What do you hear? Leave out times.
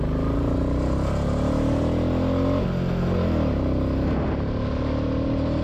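Royal Enfield Classic 350's single-cylinder engine, with about 35,000 km on it, running under way.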